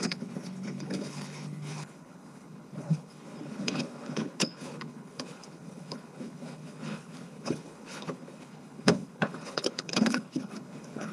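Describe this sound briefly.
Hand work on a van's gear selector cable linkage.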